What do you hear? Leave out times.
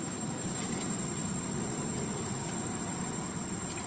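Steady low rumble of background noise with a thin, steady high-pitched whine above it and a few faint ticks.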